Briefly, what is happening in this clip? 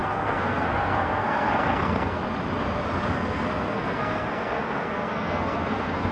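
A pack of NXT Gen Cup electric Mini race cars passing at speed: the high, gliding whine of their electric motors over tyre and rushing air noise.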